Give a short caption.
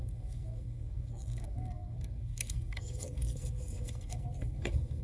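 Small clicks and scrapes of a precision screwdriver driving tiny Phillips screws into an iPhone's internal bracket.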